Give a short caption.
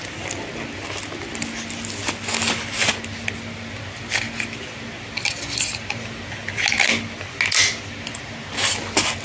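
Plastic parcel wrapping being cut open with a utility knife and torn.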